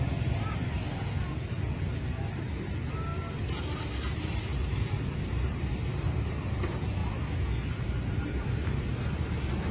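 Busy street-market ambience: a steady low rumble under indistinct voices of people nearby, with no clear words.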